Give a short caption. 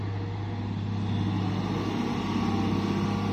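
Hitachi Zaxis excavator's diesel engine running steadily with a low hum.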